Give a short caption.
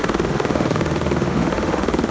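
Helicopter running on the ground with its rotors turning, a steady loud drone of rotor and turbine.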